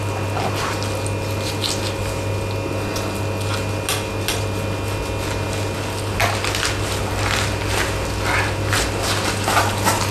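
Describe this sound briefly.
Knife cutting and trimming a raw whole chicken on a plastic cutting board: scattered clicks and taps of the blade on the board and wet squishing of skin and flesh.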